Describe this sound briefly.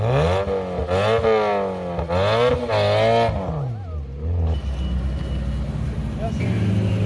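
A car engine revved hard several times in quick succession.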